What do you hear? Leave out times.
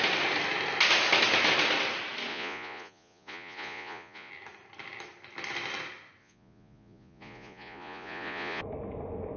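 Many marbles rolling and clacking against each other in a painted, grooved wooden marble-run track: a few separate clicks first.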